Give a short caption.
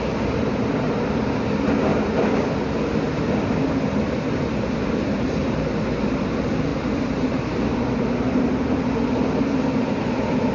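Subway train running through a tunnel, heard from inside the car: a steady rumble of wheels and tunnel noise.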